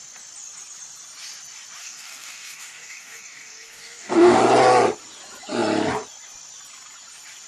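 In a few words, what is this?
bear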